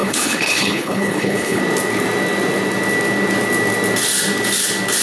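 Steady mechanical hum with a faint high whine, likely a forge blower, under two sharp hammer strikes on hot steel at the anvil within the first second. A few short hissing scrapes follow around four to five seconds in.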